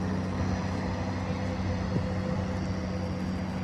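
A large vehicle engine running steadily: a low, even hum with no change in pitch.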